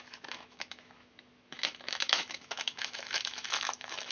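Crinkly purple wrapper crackling as a small toy figure is unwrapped by hand: a few faint rustles, then dense crinkling from about two seconds in.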